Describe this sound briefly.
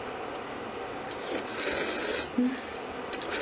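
Thin wheat noodles (somyeon) being slurped from bowls of soup.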